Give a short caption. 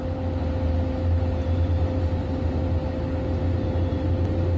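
Steady low mechanical hum carrying one constant mid-pitched tone, with no change in speed or level.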